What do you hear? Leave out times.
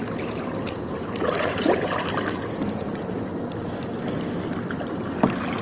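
Kayak paddles dipping and splashing in calm water, with drips and gurgles off the blades.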